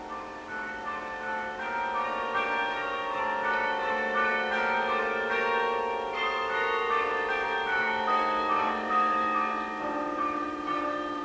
Place du Château, Chambéry, France - Carillon Chambéry
Le carillon de Chambéry depuis la place du château et ses jets d'eau. Jean-Pierre Vittot au clavier.
28 September 2021, ~11:00